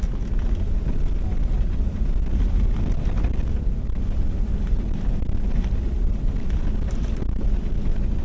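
Inside the cabin of a moving Mercedes-Benz W126: a steady low rumble of the engine and tyres on the road.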